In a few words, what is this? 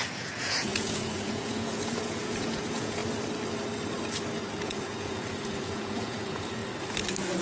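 buzz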